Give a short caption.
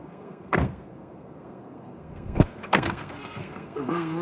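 Car doors and car interior knocking and clicking, about six sharp knocks.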